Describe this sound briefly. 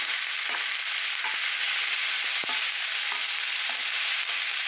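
Sliced zucchini, onion and bell pepper sizzling in hot oil in a nonstick frying pan over high heat, with a steady hiss. A wooden spatula stirs them, scraping and knocking lightly against the pan now and then.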